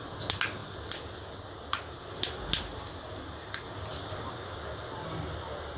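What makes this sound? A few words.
mustard seeds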